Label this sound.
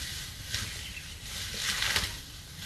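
rustling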